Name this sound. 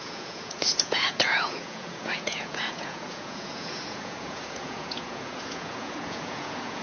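whispering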